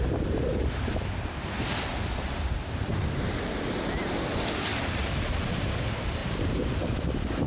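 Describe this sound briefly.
Lake Michigan surf breaking and washing onto a sandy beach, a continuous rushing with swells rising and falling. Strong wind gusts buffet the microphone, adding a fluctuating low rumble.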